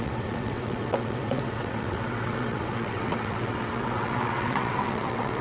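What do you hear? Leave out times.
Steady low hum and room noise, like a fan running. A few light clicks and taps from a ceramic tube socket being handled against a metal chassis panel stand out.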